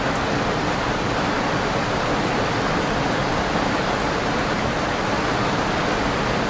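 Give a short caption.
Steady rain falling, an even hiss that holds at the same loudness throughout, with faint drop ticks in it.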